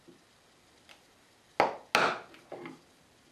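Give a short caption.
Chisel knocking into a small block of wood clamped on the bench.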